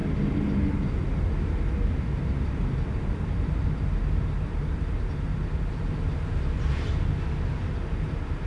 sound of the bridge on the +15 walkway Calgary
Alberta, Canada